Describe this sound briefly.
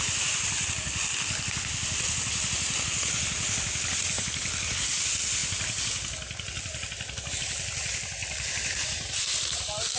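Dry, cut wheat stalks rustling and crackling in irregular swells as they are gathered by hand and pressed into sheaves, over a steady low rumble.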